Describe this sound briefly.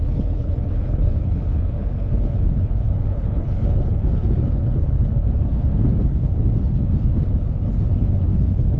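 BMW R1250GS's boxer-twin engine running steadily while the motorcycle is ridden, with wind rumbling over the microphone.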